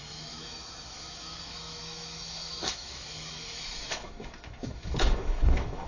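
Small remote-control toy helicopter's rotor whining steadily, with a knock about two and a half seconds in. The whine stops, and a clatter and several heavy thuds follow as a man tumbles off his stool onto the floor; the thuds are the loudest part.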